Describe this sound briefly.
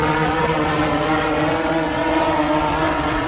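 Quadcopter's electric motors and propellers buzzing in flight, their pitch drifting up and down as the flight controller adjusts motor speed while the drone flies itself back to launch in RTL mode.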